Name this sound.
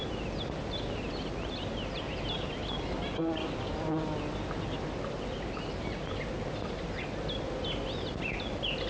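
songbird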